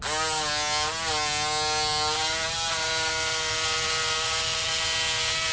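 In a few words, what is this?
electric scissors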